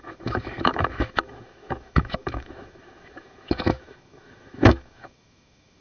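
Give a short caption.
Handling noise on an action camera: irregular knocks, clicks and scrapes as it is jostled.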